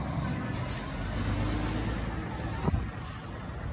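Diesel engines of Scania tractor units running as the trucks move past, a low steady rumble, with one sharp click about three seconds in.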